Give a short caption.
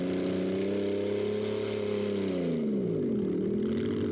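Stock V8 engines of demolition derby cars revving and easing off.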